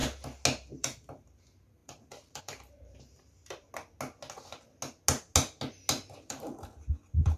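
A utensil mashing and stirring soft processed cheese into a yogurt cream in a ceramic bowl, clicking and scraping against the bowl in quick, irregular strokes, with a brief lull about one and a half seconds in.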